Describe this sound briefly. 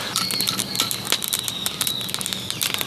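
Campfire wood crackling, with many sharp, irregular pops and snaps. Behind it runs a steady high-pitched tone that wavers in pitch now and then.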